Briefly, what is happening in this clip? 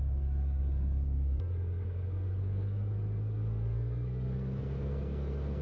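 Light-aircraft piston engines running at low power, heard from inside the cockpits in three cut-together shots: a steady low engine note.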